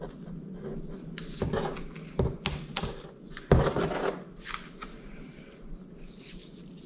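Blue painter's tape being peeled off the roll in a series of short pulls and wrapped around the end of a trim strip.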